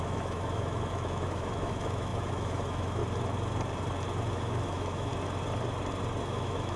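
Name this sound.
golf cart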